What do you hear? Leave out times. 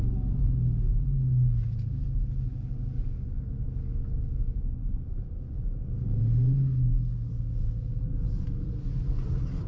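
Dodge Charger R/T's HEMI V8 heard from inside the cabin while driving slowly, its pitch rising and falling with light throttle several times.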